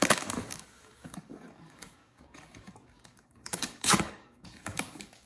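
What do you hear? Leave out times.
Scissors cutting through the packing tape on a cardboard box: irregular snips and scratchy scraping along the seam, with a few louder strokes.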